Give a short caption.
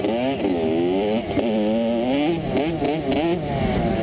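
Motocross dirt bike engine revving hard, heard close up from the rider's helmet, its pitch climbing and dropping again and again as it is throttled through the race.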